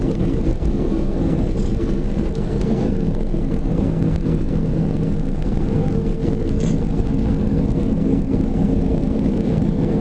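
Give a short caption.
Passenger train running along the line, heard from aboard: a steady rumble of wheels and carriage with a low, even droning tone, and a few faint ticks.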